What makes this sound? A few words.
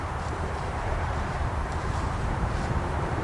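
tent fabric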